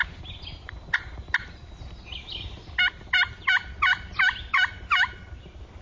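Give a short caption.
Wild turkey gobbling, each gobble a rapid rattling run of about eight notes.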